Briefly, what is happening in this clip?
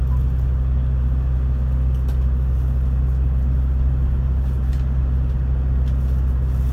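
Toyota HiAce van driving, heard from inside the cabin: a steady low engine and road drone.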